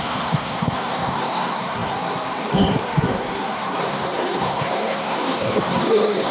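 Aerosol spray-paint can hissing in two bursts of a couple of seconds each as paint is sprayed, with a run of short, repeated low calls in the background from about halfway through.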